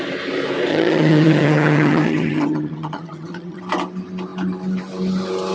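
Small electric motor whirring in runs, a power screwdriver backing out the screws of a microwave oven's cover, with a few sharp clicks about three and a half seconds in.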